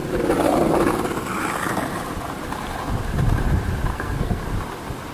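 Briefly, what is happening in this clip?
Wind buffeting the microphone in uneven low gusts, with a skateboard's wheels rolling on the concrete sidewalk as it passes close by.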